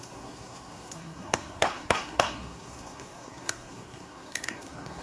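Sharp clicks and knocks of a glass soju bottle being handled: four strong ones about one and a half to two and a half seconds in. Lighter ticks follow near the end as its metal screw cap is twisted open. A steady hiss runs underneath.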